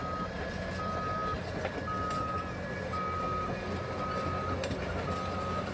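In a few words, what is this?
bulldozer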